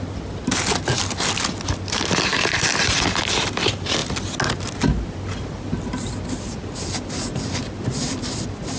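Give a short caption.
Pink dubbing being pulled apart by hand for fly tying.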